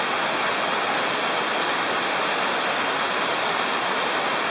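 Steady, even rushing background noise with a couple of faint small ticks near the end.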